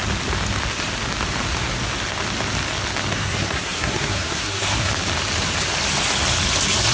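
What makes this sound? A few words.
rain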